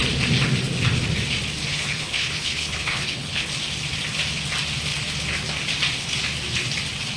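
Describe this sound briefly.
Heavy rain with hail pouring down: a steady hiss full of sharp ticks of stones and drops striking hard surfaces.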